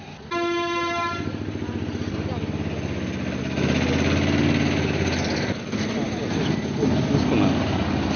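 A vehicle horn toots once, briefly, about half a second in, followed by an engine running close by, its rhythmic low note swelling loudest around the middle and again near the end, with voices in the background.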